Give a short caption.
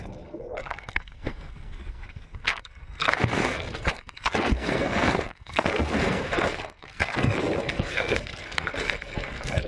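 Muddy pond water splashing and sloshing as a person moves through it, heard with the microphone going under and coming back up; loud and irregular.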